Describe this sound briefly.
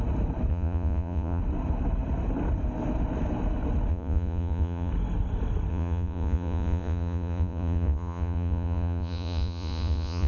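Radio-controlled off-road truck driving across grass, heard from a camera mounted on it: a steady low rumble of the drivetrain, tyres and wind on the microphone.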